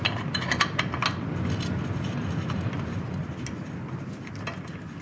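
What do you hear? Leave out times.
Ratchet wrench with a 5 mm Allen bit clicking in quick runs as it backs out the bolts holding the chrome cylinder cover on a Yamaha Virago 535.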